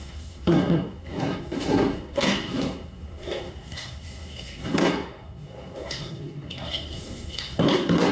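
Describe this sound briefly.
Carbon-fibre octocopter booms clattering and knocking as they are lifted out of a hard case and set down on a plastic folding table. There are several sharp knocks.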